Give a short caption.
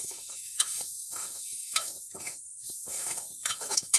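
Onions, taro and mutton sizzling as they fry in oil in a metal kadai, with a ladle scraping and clicking against the pan as it is stirred.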